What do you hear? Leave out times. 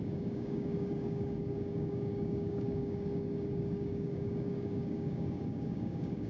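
Airliner cabin noise inside an Airbus A320-232 on approach to landing: its IAE V2500 engines and the airflow over the fuselage making a steady, even rush with a constant hum.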